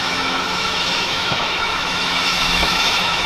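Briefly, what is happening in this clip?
Standing steam locomotive hissing steadily.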